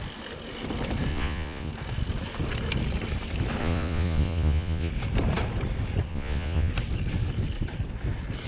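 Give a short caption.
Mountain bike ridden hard over a dirt trail: wind buffeting the microphone, with tyre noise and frequent short clicks and rattles from the bike.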